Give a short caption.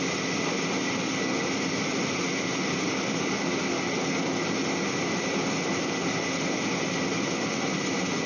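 Large sawmill band saw running steadily and cutting through a log fed on a carriage, giving an unbroken noise with a steady high tone.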